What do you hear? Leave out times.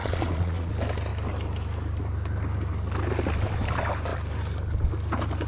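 A boat sitting offshore.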